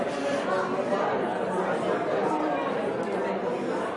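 Congregation talking in pairs all at once: many overlapping conversations blending into a steady hubbub in a large hall, with no single voice standing out.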